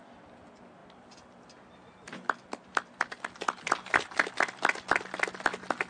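A few people clapping by hand, starting about two seconds in after a quiet stretch; each clap stands out on its own rather than blending into a crowd's applause.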